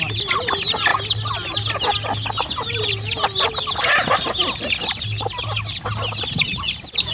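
A flock of chickens feeding at close range: young chicks peeping in a constant stream of short high cheeps, mixed with lower clucking from the adult hens.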